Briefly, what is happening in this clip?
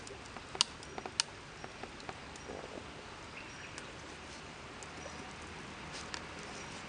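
Steady trickling of a stream.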